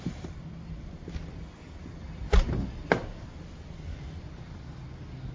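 Two sharp clunks of a car door, about half a second apart, a little past halfway through, over a low steady hum.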